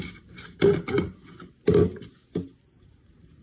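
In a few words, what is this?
object handling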